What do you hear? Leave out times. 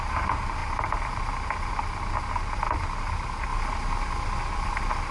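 Underwater ambience picked up through a GoPro's underwater housing inside a submerged crab pot: a steady faint hiss with a dozen or so faint, irregularly spaced clicks and ticks.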